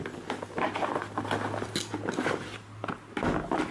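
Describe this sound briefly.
Plastic food packaging crinkling and rustling as it is handled and opened, with scattered light clicks and knocks.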